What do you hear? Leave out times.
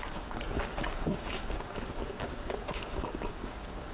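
Close-miked chewing of a crumb-coated corn dog topped with cheese sauce: irregular wet, crunchy mouth sounds.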